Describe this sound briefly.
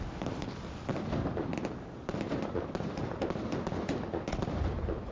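Aerial fireworks display: shells launching and bursting in quick succession, with many sharp bangs over a continuous rumble.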